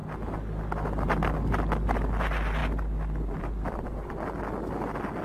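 Wind buffeting an outdoor phone microphone, gusting and rumbling, with a low steady hum underneath that ends about three seconds in.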